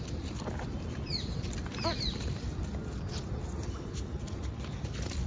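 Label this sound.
animal calls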